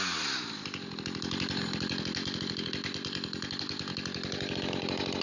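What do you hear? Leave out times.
Echo CS-590 two-stroke chainsaw, fitted with a new carburettor and a gutted muffler, running.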